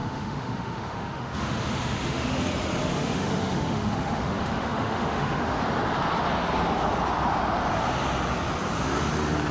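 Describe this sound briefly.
Road traffic.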